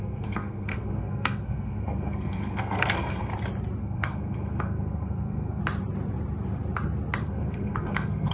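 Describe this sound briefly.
Irregular light clicks and taps as a Persian cat paws at a remote-control toy mouse on a tile floor: claws and the toy knocking on the tiles. A steady low hum runs underneath.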